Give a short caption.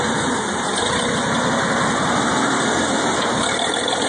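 Clark forklift's engine running steadily as the truck drives along carrying a heavy power hammer on its forks.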